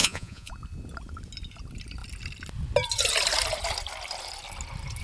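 Liquid fuel dribbling from a squeeze bottle into a camping stove's small burner cup, with small clicks. About two and a half seconds in, water is poured from a bottle into a metal camping pot for about two seconds.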